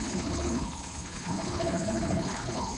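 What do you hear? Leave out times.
Richpeace large-format CNC automatic sewing machine running, its head stitching heavy upholstery material as it traces the pattern: a steady mechanical hiss with a motor whine that comes and goes in short stretches.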